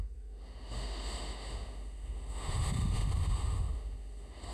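A person breathing out heavily close to the microphone, once about three seconds in, over a low steady hum.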